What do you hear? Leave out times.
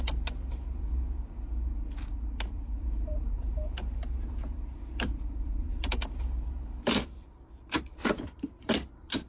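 Jeep Wrangler's automatic gear selector being moved through its positions with the engine idling: a steady low hum with a few soft clicks.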